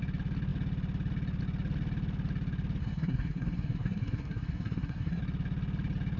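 Boat's outboard motor running steadily with an even pulsing hum. A brief high tick sounds near the end.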